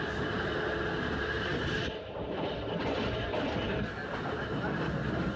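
Ohmi Railway class 220 electric railcar running at speed, heard from inside the car: the rumble of its nose-suspended (tsurikake) motor drive and wheels, with a faint steady whine in the first half. About halfway through the sound briefly dulls, then a few sharp clacks of the wheels over rail joints follow.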